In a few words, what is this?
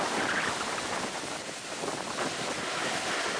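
rushing noise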